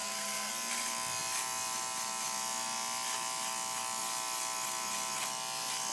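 Electric hair clipper buzzing steadily as it trims the long hair between a dog's toes.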